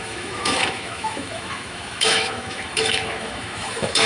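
Metal spatula knocking and scraping against a metal wok while stir-frying genjer: several sharp clinks with a short metallic ring, the loudest about two and four seconds in.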